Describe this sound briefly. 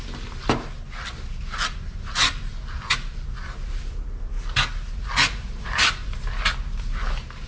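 Slicker brush drawn through a Maine Coon's long coat.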